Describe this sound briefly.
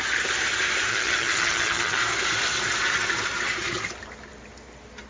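Water poured from a five-gallon bucket into a plastic barrel of stirred ore slurry, splashing steadily.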